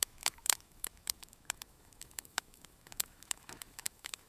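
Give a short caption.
Open wood campfire crackling.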